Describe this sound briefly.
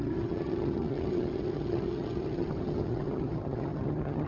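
Bass boat outboard motor throttling up to run.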